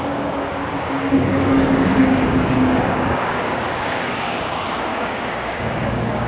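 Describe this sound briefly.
Motor vehicle traffic going by.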